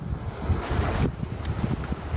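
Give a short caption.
Shallow rocky stream running over stones.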